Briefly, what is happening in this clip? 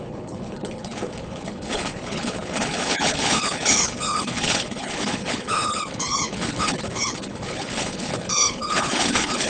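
Maltese puppies giving short, high, squeaky yips and whines.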